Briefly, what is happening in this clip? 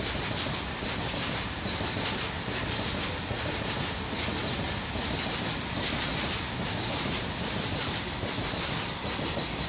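Freight train of covered hopper wagons rolling past close by, the wheels clattering steadily over the rails with a high-pitched whine above the clatter.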